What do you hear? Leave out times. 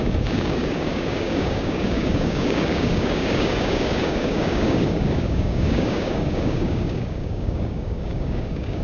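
Wind buffeting the microphone of a goggle-strap-mounted action camera while skiing downhill, mixed with the hiss of skis sliding over packed, groomed snow.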